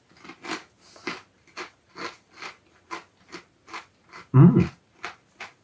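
A Smith's Double Crunch crisp being chewed with the mouth closed: short crunches at about two a second, with one louder, deeper sound about four and a half seconds in.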